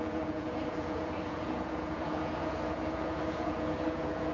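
Cabin sound of a 1987 Ikarus 280.27 articulated bus under way: the diesel engine and drivetrain running steadily with a low rumble and a steady whine of several held tones.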